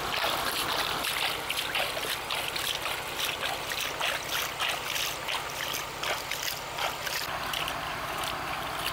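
Hands splashing and scooping water at a pond's edge: a run of faint, small splashes about two or three a second, stopping about seven and a half seconds in.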